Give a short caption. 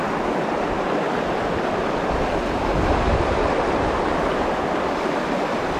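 River water rushing steadily over boulders and through shallow rapids.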